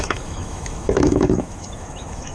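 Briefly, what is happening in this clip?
A single tap.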